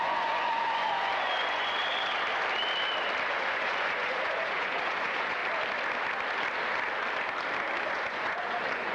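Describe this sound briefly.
Gymnasium crowd applauding loudly.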